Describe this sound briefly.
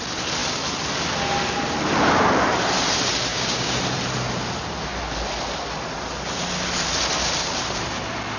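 Street traffic: cars driving past one after another.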